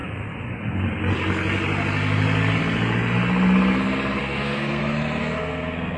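A road vehicle's engine running and accelerating, its pitch rising over a couple of seconds and then rising again later.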